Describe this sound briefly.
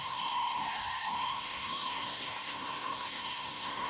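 A vertical band saw cuts sheet metal with a steady, noisy hiss over the hum of its motor.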